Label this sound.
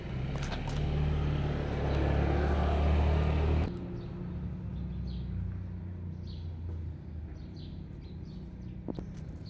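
vehicle engine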